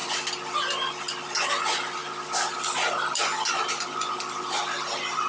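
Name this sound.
hand tools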